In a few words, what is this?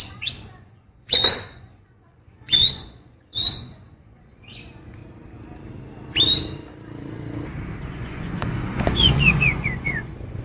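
songbird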